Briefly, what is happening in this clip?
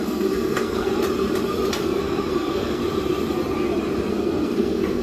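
Steady, loud rumble of a moving vehicle.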